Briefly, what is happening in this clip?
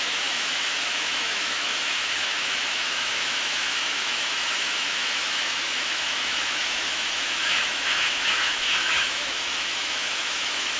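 Steam blowing off from the safety valves on the boiler top of a South African Class 26 steam locomotive: a loud, steady hiss while the valves are being set.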